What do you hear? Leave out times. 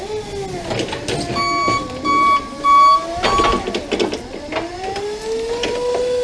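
Articulated forklift working a pallet: its motor and hydraulics whine, rising and falling in pitch as it manoeuvres.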